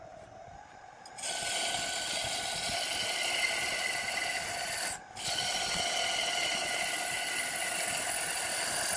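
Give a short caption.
A hand-held turning tool cutting into a spinning wood blank on a lathe: a continuous rasping, scraping hiss with a faint whining tone in it. It is broken by several short breaks.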